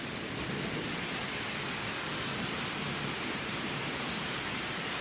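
Heavy rain pouring down steadily in a thunderstorm, a dense, even hiss of water falling on the street and balcony.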